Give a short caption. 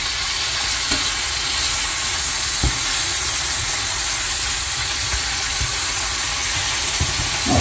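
Thick mahi-mahi fillets frying in hot olive oil in a pan, a steady sizzle with a few faint clicks.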